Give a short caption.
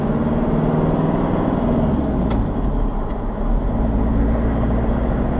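Engine hum and tyre and road noise of a moving vehicle, heard from inside it, with the engine pitch drifting up and down slightly.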